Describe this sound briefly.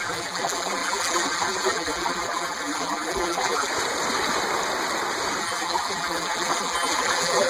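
Shallow water washing and splashing steadily as small waves run over a concrete ramp and a big hand-held catfish churns the water.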